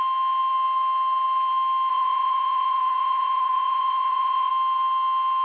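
Emergency Alert System attention tone: one steady, unbroken single tone announcing a National Weather Service flood warning.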